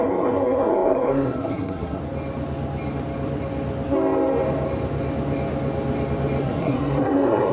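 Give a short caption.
EMD GP9 diesel locomotive blowing its chime horn for a grade crossing.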